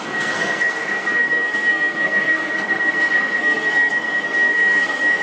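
Passenger train moving alongside a station platform, its running noise joined shortly in by a steady, high-pitched whine.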